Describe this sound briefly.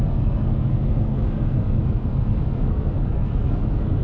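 Steady low drone of a Dodge Ram 1500's 5.7 Hemi V8 and tyre and road roar, heard inside the cab while the truck cruises on a motorway and slowly loses speed.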